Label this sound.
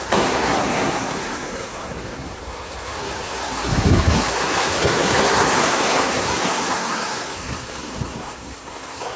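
sea waves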